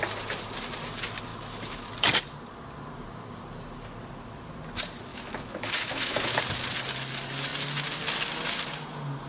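Crinkly rustling as a kitten bats at a feather wand toy on a satin cushion, with a sharp tap about two seconds in and another about five seconds in, and a longer, denser stretch of rustling in the second half.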